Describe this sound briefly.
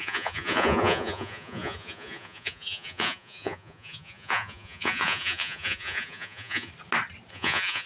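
Hands squeezing and crumbling chunks of dry reformed (paste-formed) gym chalk: an irregular run of crunches and crackles.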